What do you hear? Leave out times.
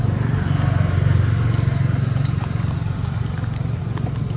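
Motor vehicle engine running in the background as a steady low rumble.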